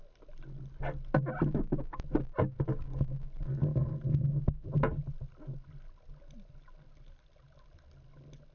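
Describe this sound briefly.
Muffled water noise heard through an action camera's waterproof housing on a pole underwater, with a steady low hum.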